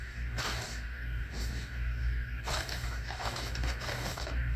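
Paper being handled: a cut sheet of patterned paper set on the open notebook and a notebook page turned over, with three short sharp rustles, the loudest about half a second in, over a steady low hum.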